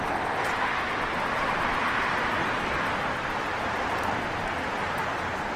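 A vehicle passing on a wet street, a rushing tyre-and-traffic noise that swells to its loudest about two seconds in and then slowly fades away.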